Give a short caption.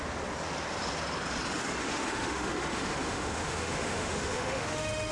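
Radio-controlled flying wing's motor and propeller whining at a steady pitch over wind noise.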